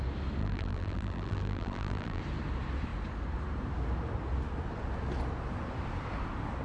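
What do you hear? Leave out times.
A rail vehicle running past close by.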